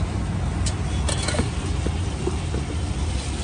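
Roadside traffic noise: a steady low rumble with a few short, sharp clinks about half a second in.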